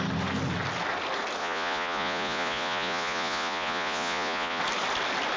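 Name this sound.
applause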